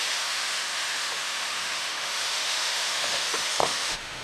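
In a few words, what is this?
frying food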